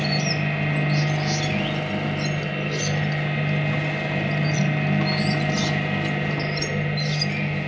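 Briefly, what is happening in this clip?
A sharp click.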